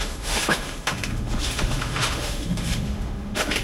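Irregular crunching and clattering: a series of scrapes and knocks, like something moving over loose debris. The strongest comes just under a second in, and another near the end.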